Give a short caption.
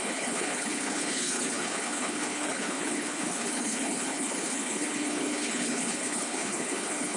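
High-speed tissue paper slitting machine running steadily, its paper web moving over the rollers: an even mechanical noise with a thin high whine over it.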